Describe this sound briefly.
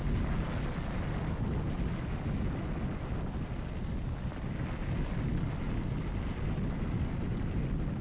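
Steady wind rumble on the microphone as an electric dirt bike rides a dirt trail, with the bike's own running noise under it.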